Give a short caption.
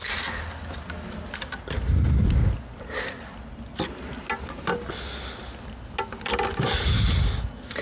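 Hands working a cone air filter onto a silicone intake hose: scattered plastic clicks, taps and rubbing, with a couple of dull bumps as it is wiggled into place.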